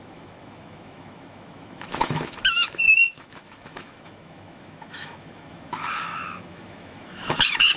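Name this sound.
parrot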